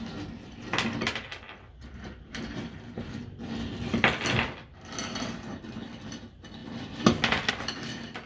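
A small glass bowl pushed and twisted down into a ceramic bowl of ice cubes: ice rattling and glass clinking and scraping against the ice, in three short bursts of clatter.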